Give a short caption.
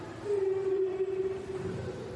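A voice singing long held notes of a prayer over a loudspeaker: one sustained note.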